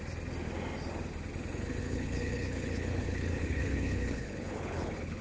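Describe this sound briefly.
BMW R1200RT's boxer-twin engine running steadily at low revs as the bike creeps along in slow traffic.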